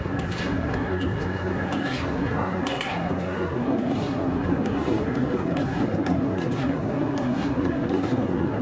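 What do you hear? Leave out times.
Steady, loud mechanical rumble with a thin high whine held throughout, broken by scattered sharp clicks and taps, several in quick succession at times.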